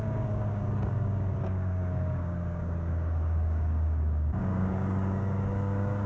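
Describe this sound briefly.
Lotus Elise S3 1.6's four-cylinder engine and exhaust pulling along a winding road, the note climbing and falling with the throttle. It breaks in pitch several times, as on gear changes.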